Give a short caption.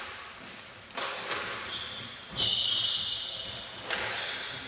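Squash rally.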